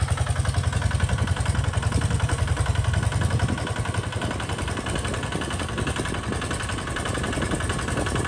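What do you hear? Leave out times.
Two-wheel walking tractor's single-cylinder diesel engine running steadily under load while it pulls a plow through sandy soil.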